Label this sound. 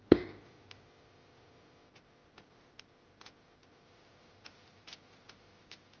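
dough on cutting board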